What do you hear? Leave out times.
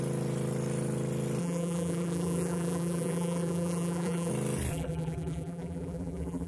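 John Deere 100 Series riding lawn tractor's engine running while driving through snow.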